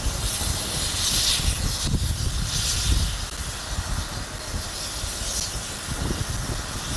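BR Standard Class 7 'Britannia' Pacific steam locomotive No. 70000 Britannia starting away with its train, steam hissing from the cylinder drain cocks in four slow bursts. Wind rumbles on the microphone underneath.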